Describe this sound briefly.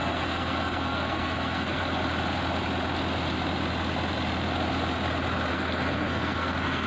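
Tractor engine running steadily, driving a PTO-mounted water pump, with water gushing from the pump's discharge pipe into a concrete irrigation channel.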